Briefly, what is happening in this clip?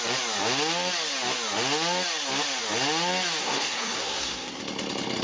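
Stihl MS170 two-stroke chainsaw running just after its first start.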